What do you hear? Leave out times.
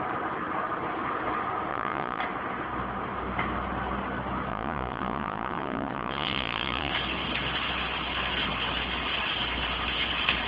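Homemade copper-coil jet stove burning steadily under a frying pan with a continuous rushing noise.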